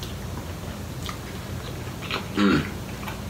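A person chewing a chicken wing, with small wet mouth clicks scattered throughout. About two and a half seconds in comes a brief, louder voiced sound from the eater.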